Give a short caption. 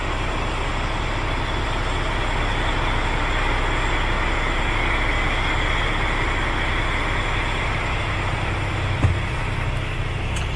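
Truck's Paccar MX diesel engine idling with a steady low hum.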